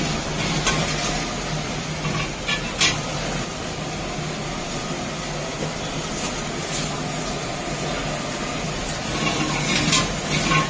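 A long metal ladle stirring a thick curry in a large aluminium cooking pot, clinking sharply against the pot a few times, loudest about two and a half seconds in and again near the end, over a steady low rumbling roar.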